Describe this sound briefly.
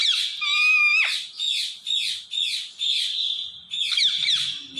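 Rose-ringed parakeet (Indian ringneck) calling: a couple of short arched calls.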